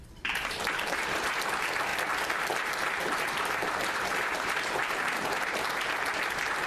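Audience applauding, breaking out suddenly about half a second in and holding as steady clapping.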